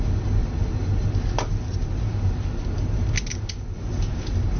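Steady low background rumble with a few small sharp clicks of a hand tool, wire strippers working a wire and being set down on the bench: one click about one and a half seconds in and a quick cluster of three a little past halfway.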